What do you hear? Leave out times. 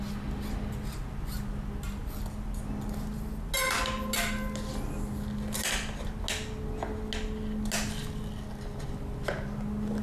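Steel inner brake cable being handled and worked on a road bike.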